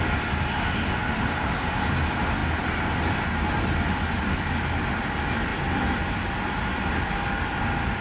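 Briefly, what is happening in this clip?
Passenger train running at steady speed, heard from on board at its rear end: a constant rumble of wheels on rail with a faint steady whine above it.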